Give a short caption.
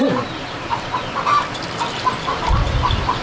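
Chickens clucking in the background, many short calls scattered throughout.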